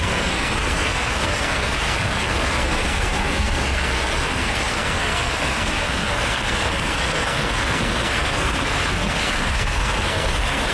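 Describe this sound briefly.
Steady hiss of splashing water, with a low rumble underneath.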